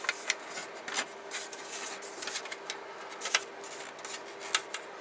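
Grey injection-moulded plastic model-kit parts being handled and dry-fitted together, rubbing and clicking against each other in scattered light clicks and rustles.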